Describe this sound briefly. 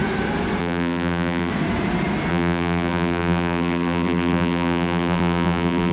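Madrid Metro series 3400 electric train pulling out and accelerating. Its traction motors whine in several tones that rise together in pitch over a steady rumble of wheels on rail.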